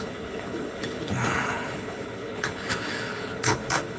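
Kickstarter shaft and return spring being worked into a Simson M500 engine's aluminium crankcase by hand: quiet handling noise with a soft swell about one and a half seconds in, then three short sharp clicks near the end.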